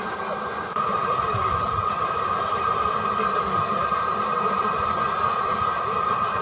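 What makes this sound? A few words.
steam locomotive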